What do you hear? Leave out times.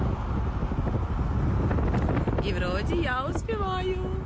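Steady road and wind noise of a car moving at highway speed, heard from inside the car.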